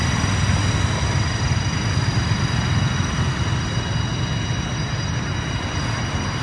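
Steady outdoor background: a continuous low rumble with a constant thin high-pitched whine over it, and no distinct events.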